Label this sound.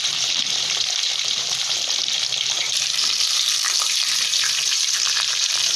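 frying fish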